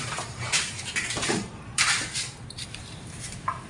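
Handling noise from a person standing up from a plastic chair and moving off: a series of short scrapes and knocks, the loudest about two seconds in.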